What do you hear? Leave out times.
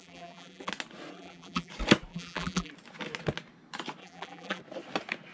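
Cardboard retail box for a computer mouse being unsealed and opened by hand: a run of irregular sharp clicks, scrapes and tearing as the seal tab comes off and the lid flaps are pried open.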